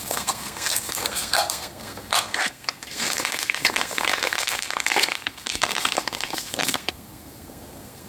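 Packaging opened by hand: a few crackles from a small cardboard box flap, then a clear plastic bag crinkling hard as it is handled and pulled open, stopping about seven seconds in.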